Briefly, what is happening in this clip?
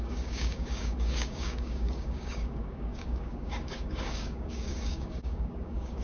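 A damp cloth rubbing and wiping along a Dyson V7 Motorhead vacuum's brush bar, in short irregular scrubbing strokes with light handling scrapes.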